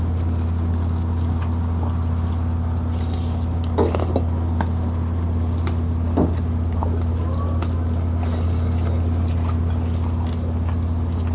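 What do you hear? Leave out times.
Close-up eating sounds of grilled chicken and rice eaten by hand: chewing, biting and small wet clicks.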